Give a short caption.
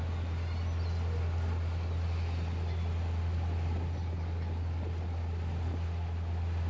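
Tour boat's engine running steadily, a deep constant drone, with the rushing of the churned-up wake water over it.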